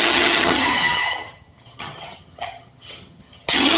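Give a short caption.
Electric pressure washer running, its motor hum under the loud hiss of the high-pressure water jet.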